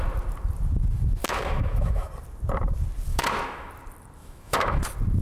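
Kitchen knife chopping and cutting through bone-in meat on a wooden cutting board: about six sharp knocks, irregularly spaced, over a steady low rumble.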